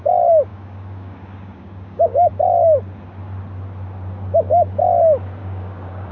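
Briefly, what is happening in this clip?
Spotted dove cooing.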